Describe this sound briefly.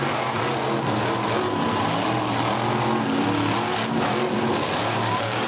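Monster truck engine revving hard, its pitch rising and falling repeatedly as the truck is driven around and lifts its front wheels.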